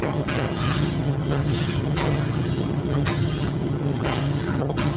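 Wooden rolling pin rolled back and forth over floured flatbread dough on a work surface: repeated rubbing strokes.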